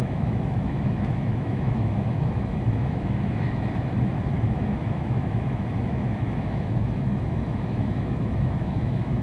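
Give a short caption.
Tohoku Shinkansen bullet train running at speed, heard from inside the passenger cabin as a steady, even low rumble that does not change.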